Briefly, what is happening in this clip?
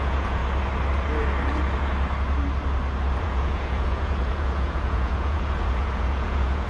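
Steady low engine rumble under a broad, even hiss that holds at one level throughout, with no distinct knocks or changes.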